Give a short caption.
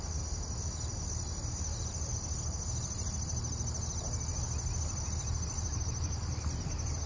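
Insects trilling steadily at a high pitch, pulsing in a regular rhythm, over a steady low background rumble.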